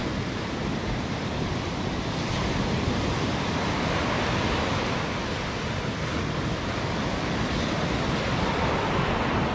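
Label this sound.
ocean waves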